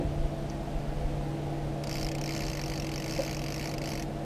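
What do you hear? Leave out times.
Small outboard motor running steadily at low trolling speed, an even hum.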